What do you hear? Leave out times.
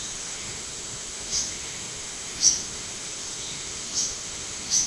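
Tropical forest ambience: a steady high-pitched insect drone.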